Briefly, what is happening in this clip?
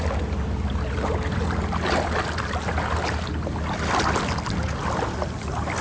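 A small engine running steadily.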